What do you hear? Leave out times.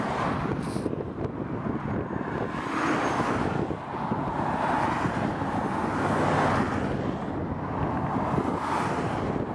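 Road traffic and car engines running, a steady engine hum under traffic noise.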